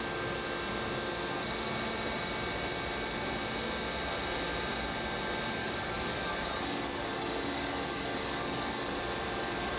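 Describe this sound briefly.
Forging machinery running: a steady mechanical hum with several held tones and no distinct hammer blows.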